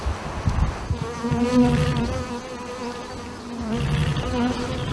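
Swarm of honeybees buzzing as they defend their hive against a raiding bear: a steady drone that sets in about a second in. Some low dull thuds lie underneath.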